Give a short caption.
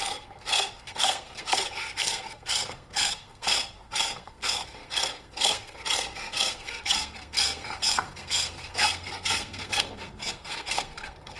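Spring pole lathe turning a jacaranda bowl.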